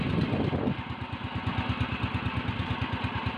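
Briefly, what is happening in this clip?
Small engine of a motorized outrigger fishing boat running steadily at low speed, with a continuous rapid firing pulse. Swells of wind and wave noise rise over it now and then.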